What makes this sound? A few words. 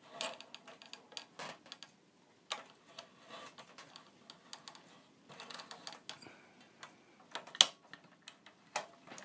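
handling noise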